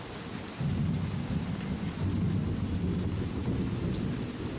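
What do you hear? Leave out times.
Steady rain falling.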